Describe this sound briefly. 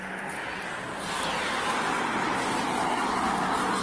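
A car passing by.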